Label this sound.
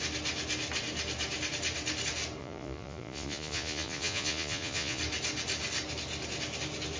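toothbrush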